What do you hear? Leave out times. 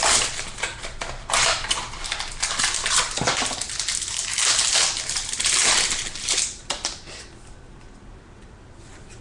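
A trading-card pack wrapper crinkling and tearing as it is worked open by hand.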